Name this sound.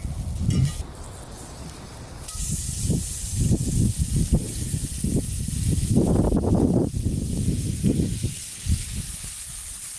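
frying pan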